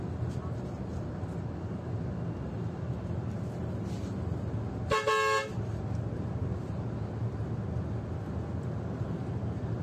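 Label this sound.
bus horn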